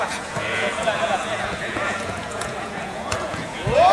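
Players' voices calling out across a small-sided football pitch, with a few sharp knocks of the ball being kicked, the last one near the end as a shot goes in on goal.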